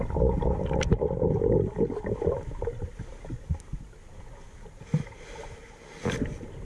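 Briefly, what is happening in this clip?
Muffled underwater water movement and gurgling picked up by a submerged camera, with a few sharp knocks.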